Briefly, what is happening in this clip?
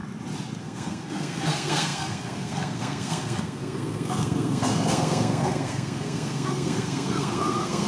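Outdoor background.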